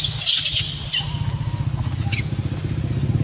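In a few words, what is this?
monkey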